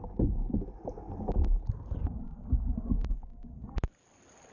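Water moving around a capsized sea kayak during a roll, heard underwater: muffled low thumps and rumble. About four seconds in, a sharp click marks the surfacing and the sound turns clear and quieter.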